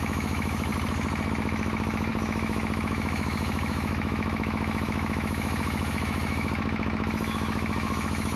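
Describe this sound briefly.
Table-mounted circular saw ripping waru wood into boards, running steadily with a loud, rattling, constant noise.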